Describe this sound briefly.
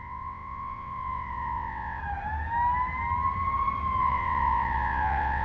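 Emergency vehicle siren wailing.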